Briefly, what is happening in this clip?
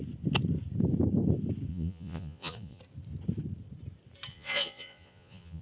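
Hand digging in stony soil with a shovel and pick.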